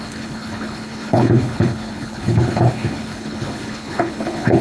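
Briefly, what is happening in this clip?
A cat licking and gnawing a catnip ball in its holder on a cabinet door, knocking it against the door in soft, irregular taps and clicks, a few in quick clusters.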